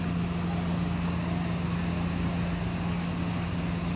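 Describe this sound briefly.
Steady low mechanical hum over even background noise, unchanging throughout.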